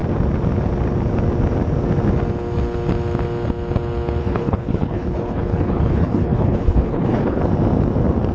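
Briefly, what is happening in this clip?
Small two-stroke moped engine under way, its note climbing as it accelerates.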